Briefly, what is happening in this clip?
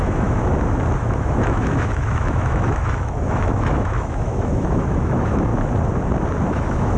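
Wind rushing over an action camera's microphone during a fast run down a groomed ski slope, a steady low rumble, with the hiss and scrape of edges on hard-packed snow.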